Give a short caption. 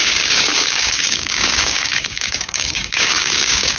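Hands kneading slime studded with crumpled aluminium foil: a long run of dense, rapid crinkling and crackling.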